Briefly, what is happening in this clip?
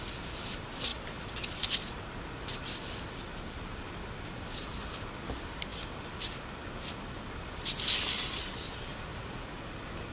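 Paper rustling and crackling as a cut-out paper pop-up sheet is handled and flexed.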